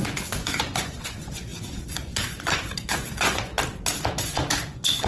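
A deck of oracle cards being shuffled in the hands: an irregular run of soft clicks and flicks as the cards slide and drop against each other. The cards are a little sticky.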